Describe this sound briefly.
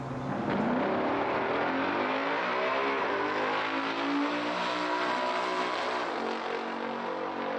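A 1969 Chevrolet Corvette L88 427 V8 and a 1967 Dodge Coronet R/T 426 Hemi V8 idle at the starting line.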